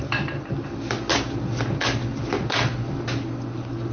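Tarot deck being shuffled by hand: a string of short, irregular card swishes and taps, about eight in all, over a faint steady low hum.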